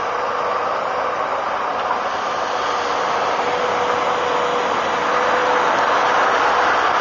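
Volvo EC290BLC excavator's diesel engine and hydraulics working under load as it digs soil and lifts a full bucket: a steady, noisy drone with a faint whine, growing a little louder over the last couple of seconds.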